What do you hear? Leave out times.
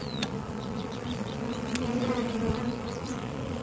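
A swarm of honey bees buzzing close by as a steady, even hum while the bees are hived into a nuc box.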